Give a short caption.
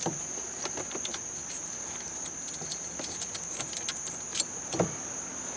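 Steering wheel puller and its bolts being handled and threaded into the steering wheel hub by hand.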